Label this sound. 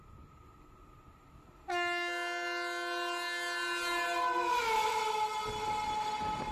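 train horn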